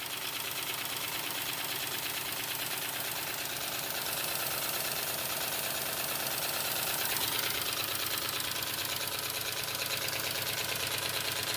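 Wilesco D32 twin-cylinder live-steam model engine running steadily under steam, with a fast, even mechanical beat.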